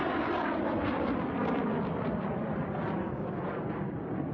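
Military jet's engine, loud and continuous, as the jet pulls up and climbs away; its pitch falls steadily over the first few seconds.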